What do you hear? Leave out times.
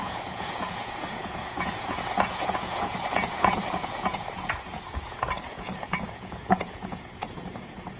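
Caramelized sugar syrup sizzling in a saucepan as water is stirred in, with a silicone spatula scraping and knocking against the pan in many sharp clicks.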